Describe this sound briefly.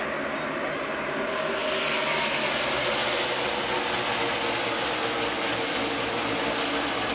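NASCAR Cup stock cars' V8 engines running at racing speed, a steady drone from the field around the track.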